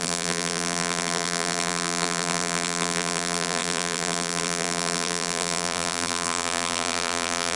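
Can-Am Outlander Max 570 ATV's Rotax 570 V-twin engine idling steadily, running evenly. The sound cuts off suddenly at the very end.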